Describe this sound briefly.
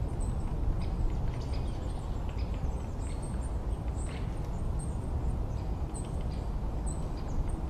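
Outdoor ambience.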